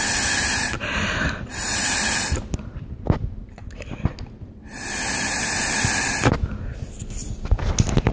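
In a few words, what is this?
blowing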